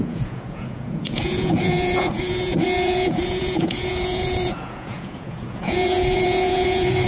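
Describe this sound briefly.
ASMC-04B servo's DC motor and gearbox whirring with a steady pitched whine as it drives to new positions set by turning the servo tester's knob. It runs in three spurts.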